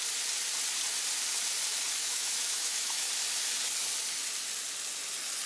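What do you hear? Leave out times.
Ground beef sizzling in a frying pan on a gas camp stove: a steady, loud hiss.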